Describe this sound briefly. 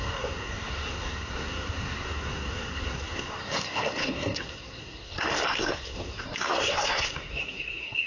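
River water swishing and splashing as someone wades through the shallows, over a steady hiss of moving water and wind.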